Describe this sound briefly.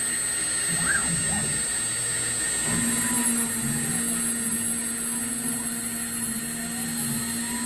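CNC router milling an aluminum plate with an end mill: the spindle runs with a steady high whine while the cutter works the metal, and other whines rise and fall in pitch in repeated arcs as the cutter follows its path. The sound starts abruptly and stays steady and loud.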